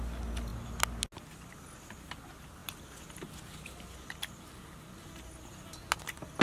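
Scattered small clicks and taps of bowls, a metal tray and handled food at a meal, over a low steady rumble that stops abruptly about a second in; one louder knock near the end.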